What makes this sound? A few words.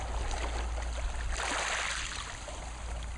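waves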